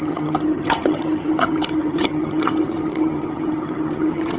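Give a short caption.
Orange glue-and-detergent slime being kneaded and squeezed by hand in a glass bowl: wet squelching with irregular sharp pops and clicks.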